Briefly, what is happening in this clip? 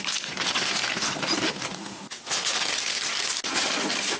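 Plastic-wrapped packs of tissues and wet wipes crinkling and rustling as they are handled and stacked, among taps, clicks and scrapes of household items.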